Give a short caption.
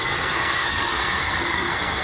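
Boeing 747 freighter's jet engines running at taxi power as it taxis past: a steady jet rush with a high whine.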